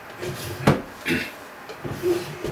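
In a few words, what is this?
kitchen handling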